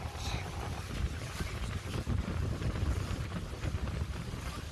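Wind buffeting the microphone aboard a boat moving across open sea, an uneven low rumble over the general noise of the boat and the water.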